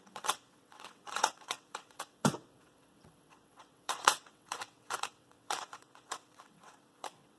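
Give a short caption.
Plastic 3x3 speedcube being turned fast in a timed solve: quick runs of clicking and clacking as the layers snap round, broken by short pauses.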